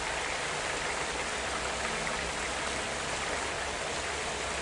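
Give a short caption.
Hot oil sizzling and bubbling steadily around a whole suckling pig deep-frying in a large wok, with oil ladled over the skin; a few sharp pops stand out.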